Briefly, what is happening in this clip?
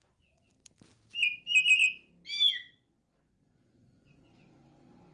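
Oriental magpie-robin (kacer) calling in four short, loud cat-like phrases, each a few quick sharp notes ending in a downward-falling note.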